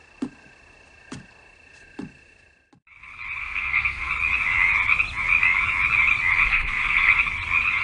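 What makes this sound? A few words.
animal chorus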